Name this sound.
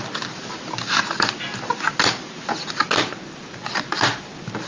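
trading cards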